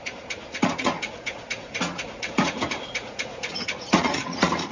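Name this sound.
power hammer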